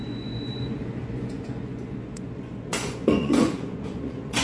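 Full aluminium beer cans and wire beer-can-chicken stands knocked and clinked against a kitchen counter: a short cluster of sharp knocks about two and a half seconds in and one more shortly before the end, over a low steady kitchen hum.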